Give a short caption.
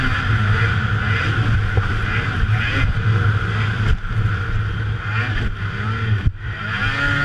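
Racing snowmobile engine heard from on board, revving up and down again and again as the throttle is worked.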